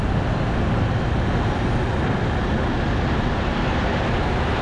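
Steady rumble of city street traffic, even and unbroken.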